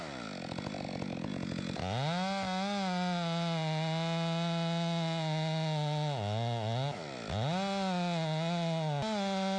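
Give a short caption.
Gas chainsaw cutting into the base of a dead fir trunk.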